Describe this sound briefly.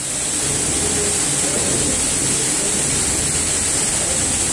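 Automatic carpet washing machine running, its rotating brush discs scrubbing a carpet under water, a steady rushing hiss over a low machine rumble.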